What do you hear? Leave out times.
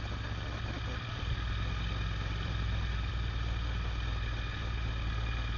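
A vehicle engine running at low speed.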